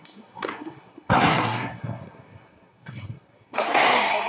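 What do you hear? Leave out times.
Squash rally.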